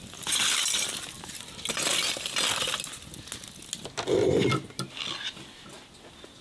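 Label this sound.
charcoal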